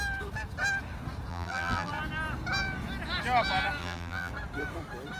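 A flock of geese honking: many short, overlapping calls repeated throughout.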